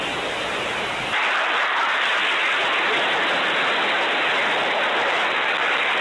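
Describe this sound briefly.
Steady rush of wind from high-speed airflow during the dive.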